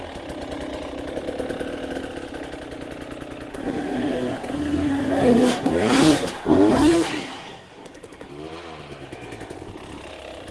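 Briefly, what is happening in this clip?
Dirt bike engine running low.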